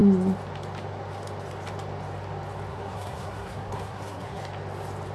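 A brief falling vocal hum at the start, then faint small clicks and rustles of a glued paper strip being handled and pressed onto a journal page, over a low steady hum.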